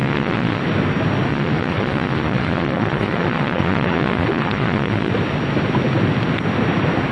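A steady rushing wash of water-like noise, an ocean ambience bed under underwater footage, with a couple of faint ticks.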